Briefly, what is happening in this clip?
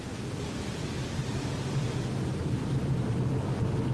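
Alstom Citadis 403 low-floor tram approaching and running past close by: a steady rumble and hiss that grow as it nears.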